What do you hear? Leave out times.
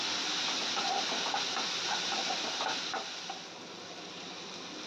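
A wooden spatula stirring onions and tomatoes frying in a nonstick kadai: a dozen or so light knocks and scrapes against the pan over a steady sizzle.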